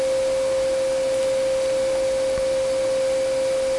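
A faint, steady pure tone held at one pitch, over an otherwise near-silent background.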